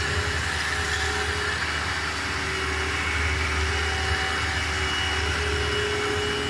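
Steady machine hum of a robotic concrete 3D printer at work: an ABB robot arm with a motorised extruder head laying beads of concrete. A constant low drone with a faint steady whine over it.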